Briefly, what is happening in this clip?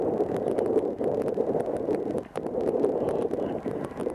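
Wind rushing and buffeting over a phone microphone, a steady noise that flutters throughout.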